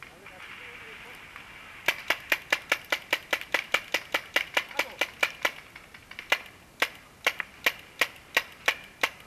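Paintball marker firing in a quick run of shots, about four a second, starting about one and a half seconds in, then single shots more spaced out toward the end.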